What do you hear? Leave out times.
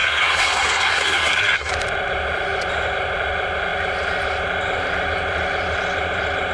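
Radio-controlled model tank running, its electric drive motors and gearbox giving a loud, steady whine over a low rumble.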